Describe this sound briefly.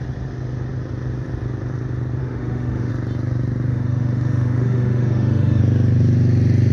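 Boeing 777-300ER's two GE90 turbofans at takeoff thrust: a continuous jet roar through the takeoff roll, rotation and climb-out.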